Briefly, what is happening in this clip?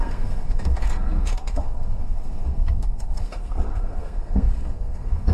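Gloved hands working wires onto a furnace fan relay control board: rustling and scattered small clicks and taps as terminals are handled, over a steady low rumble.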